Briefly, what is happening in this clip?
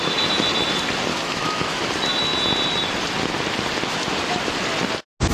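Heavy rain pouring onto a flooded street, a steady hiss.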